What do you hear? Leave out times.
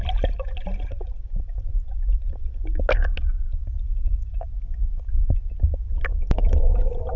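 Muffled water gurgling and sloshing picked up by a camera held underwater, over a steady low rumble.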